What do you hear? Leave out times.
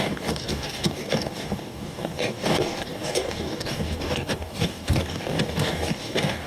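Irregular plastic clicks, knocks and scraping as a car's cabin air filter is pried and worked out of its plastic housing under the dashboard by hand.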